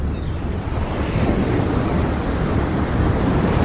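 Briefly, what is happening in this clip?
Outdoor ambience.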